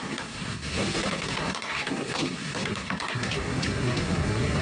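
Sliced onion, carrot and wood ear mushroom stir-frying in a wok: sizzling with the rapid scrape and clatter of a spatula against the pan. About three seconds in it gives way to a steady low rumble as noodles in a strainer are blanched in a pot of boiling water.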